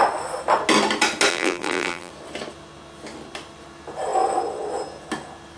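Stainless grating drum of an electric grater being handled, with a quick run of metal-and-plastic clinks and knocks. Then a scraping slide about three and a half seconds in as the drum is pushed into the grater's plastic housing, ending in a click as it seats.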